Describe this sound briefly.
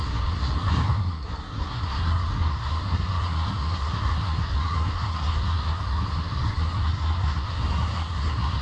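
Custom Corvette-based show car's V8 engine idling with a steady low rumble as the car is driven slowly onto a truck's loading ramp.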